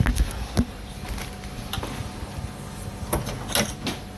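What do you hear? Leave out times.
A few sharp clicks and knocks from handling an opened CD player's Philips CDM4 disc mechanism.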